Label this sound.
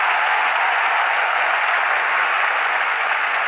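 applause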